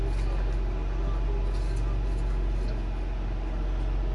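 Steady low hum of the Snobear's engine idling, heard inside the closed cabin, with a few faint light ticks over it.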